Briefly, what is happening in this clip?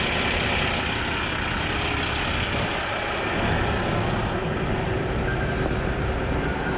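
Heavy diesel truck engine idling steadily close by.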